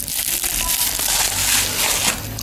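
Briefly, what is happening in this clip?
Plastic bubble wrap crinkling and rustling as it is handled and unwrapped, along with cardboard box flaps being opened and a paper leaflet handled, with scattered sharp taps and crackles.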